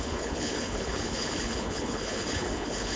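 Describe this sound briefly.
Steady background hiss with no distinct events.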